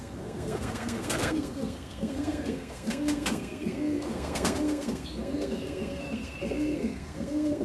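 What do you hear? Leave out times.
Many domestic pigeons cooing, their rounded coos overlapping one another continuously, with a few sharp clicks standing out.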